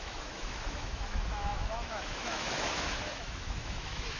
Anholt, Danmark - Waves
The recording is made by the children of Anholt School and is part of a sound exchange project with the school in Niaqornat, Greenland. It was recorded using a Zoom Q2HD with a windscreen.